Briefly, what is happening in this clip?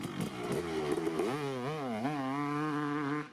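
2003 Kawasaki KX250 two-stroke dirt bike engine with an FMF Gnarly pipe, ridden with the throttle opened and rolled off again and again, its pitch rising and falling in repeated sweeps.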